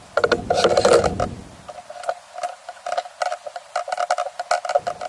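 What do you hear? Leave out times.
A potato being sliced on a plastic handheld mandoline: runs of quick scraping strokes and plastic clacks, with a couple of louder clatters as the slicer is handled.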